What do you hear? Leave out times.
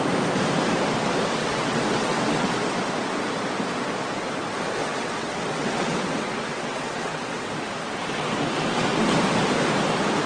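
Small waves breaking gently and washing up on a sandy beach.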